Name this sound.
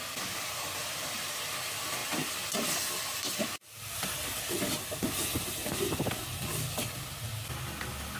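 frying food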